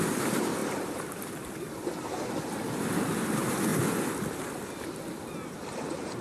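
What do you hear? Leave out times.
Ocean surf: waves breaking and washing in.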